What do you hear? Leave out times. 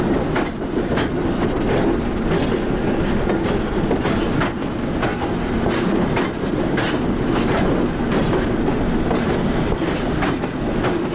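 Union Pacific streamlined passenger cars rolling past, steel wheels clicking irregularly over rail joints under a steady rumble.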